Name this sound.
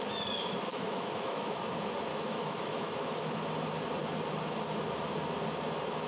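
insect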